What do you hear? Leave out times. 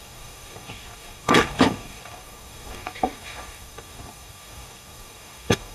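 Old-style cutting can opener punching into and working around the lid of a steel food can: a series of sharp metallic clicks and clunks at irregular intervals.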